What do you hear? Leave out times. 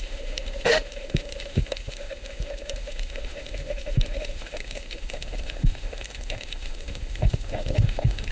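Underwater sound heard through a camera housing: water moving and bubbling.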